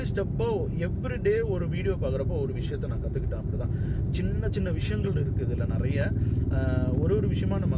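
A man talking inside a moving car, over the steady low rumble of road and engine noise in the cabin.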